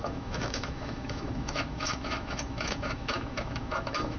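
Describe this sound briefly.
Screwdriver backing out the screws that hold a monitor's power supply board to its sheet-metal chassis.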